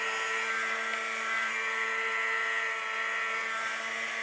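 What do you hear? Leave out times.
Snowmobile engine running at a steady cruising pitch, heard from the rider's seat.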